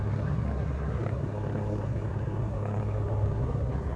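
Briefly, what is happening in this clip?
Cessna 182T Skylane's six-cylinder Lycoming IO-540 engine and propeller running at a steady low taxi power, a constant low drone.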